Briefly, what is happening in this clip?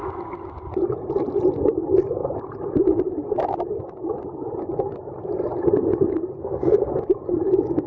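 Underwater sound picked up by the camera: a steady, wavering hum, with a few faint clicks here and there.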